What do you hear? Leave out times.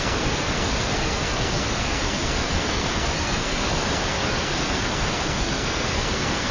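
Recorded pink noise played back, captured through Midas Pro and Behringer XR18 'Midas Designed' mic preamps.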